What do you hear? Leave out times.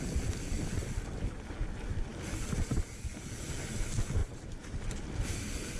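Wind buffeting the microphone as a mountain bike descends a dirt singletrack, with tyres on the dirt and frequent knocks and rattles from the bike over bumps.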